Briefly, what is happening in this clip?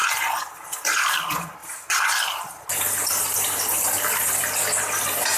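A spoon stirring thick chicken gravy in a kadhai as it is cooked down until tender.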